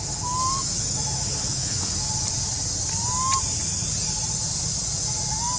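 Steady high-pitched insect chorus, with three short rising whistle-like calls about two and a half seconds apart.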